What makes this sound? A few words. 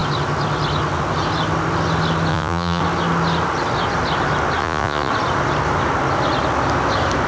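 dog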